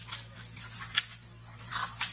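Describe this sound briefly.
A baby macaque handles and gnaws a thin dry twig among dry leaves.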